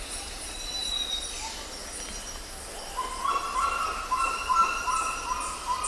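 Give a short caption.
Scattered bird calls: short whistled notes and sliding whistles.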